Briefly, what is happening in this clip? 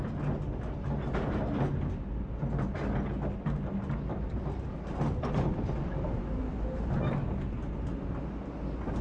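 Kobelco hydraulic excavator's diesel engine running steadily under load, with repeated clanks and knocks of metal and rock as it works the boulders.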